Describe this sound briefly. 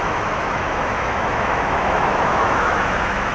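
Road traffic on a multi-lane road below: a steady hum of tyres and engines that swells several times as cars go by.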